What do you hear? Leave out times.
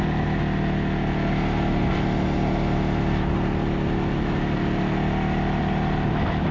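ATV engine running steadily at close range.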